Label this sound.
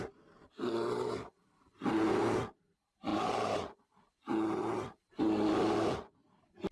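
bear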